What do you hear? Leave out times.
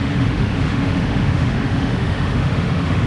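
A long freight train of open coal wagons rolling past on the rails: a steady low rumble of wheels on track, with a few faint clicks.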